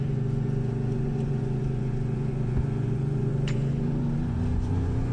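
Car engine running at a steady speed, its pitch rising slightly near the end.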